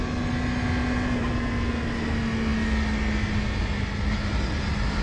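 Yamaha R6 inline-four engine running at steady revs while the motorcycle is ridden through a corner, with heavy wind and road noise. The engine note dips slightly about one and a half seconds in, then holds steady.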